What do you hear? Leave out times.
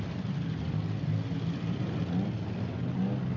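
Many demolition derby cars' engines running together and revving hard again and again as the cars spin and ram.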